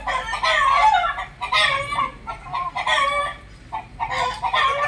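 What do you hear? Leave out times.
Country chickens calling almost without pause, loud and overlapping clucks with roosters crowing among them.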